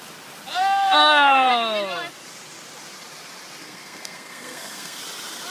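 A person's drawn-out vocal exclamation, about a second and a half long, sliding down in pitch, over a steady rush of water from the mini-golf course's waterfall.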